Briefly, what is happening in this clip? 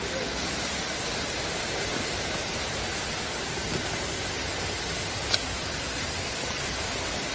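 Steady rushing of a rocky rainforest stream, an even hiss of water with no letup.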